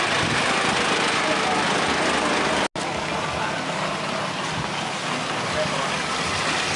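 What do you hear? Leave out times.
Steady outdoor background noise with faint voices.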